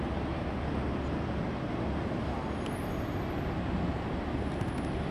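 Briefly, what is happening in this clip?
Steady rumble of a Boeing 747 freighter's jet engines at taxi power, mixed with general airport noise.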